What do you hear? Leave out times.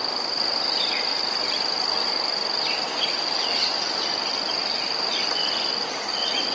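Steady high-pitched insect chorus.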